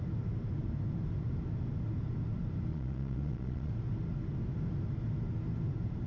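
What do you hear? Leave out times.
Steady low rumble of a Boeing 777-200ER in flight, heard inside the passenger cabin: engine and airflow noise, with a few faint steady whines above it.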